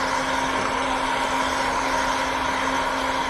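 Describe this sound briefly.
Portable hot-air snack maker's blower running steadily: an even rush of air with a constant hum, puffing pani puri shells that rise up its chute.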